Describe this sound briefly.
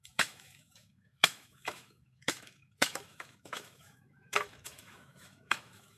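Machete chopping dry branches.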